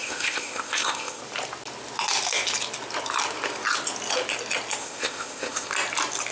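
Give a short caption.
Close-miked chewing and biting of meatballs and sausage in rosé sauce, with many small wet mouth clicks throughout.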